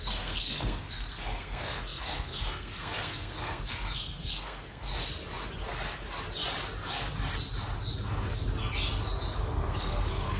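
Sponge rubbing and dabbing paint onto a wall: soft, irregular scrubbing strokes, about one or two a second.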